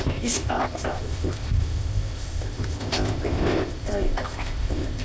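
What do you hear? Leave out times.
Hands working wet clay in a mould: scattered soft taps, knocks and rubs, over a steady low hum, with faint voices in the background.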